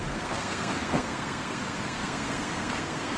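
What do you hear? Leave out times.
Steady wind rushing across the microphone, with a few brief crackles from a plastic sheet being unfolded and spread over gravel.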